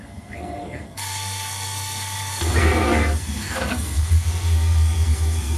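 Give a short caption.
CNC router spindle running an end mill through grade 5 titanium (Ti-6Al-4V) under coolant spray.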